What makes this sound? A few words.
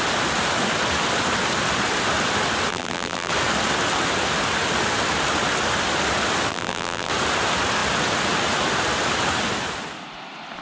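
creek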